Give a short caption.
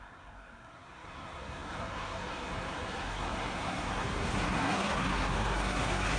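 Road traffic passing on a main road: a run of vehicles goes by one after another, each swelling up and fading away.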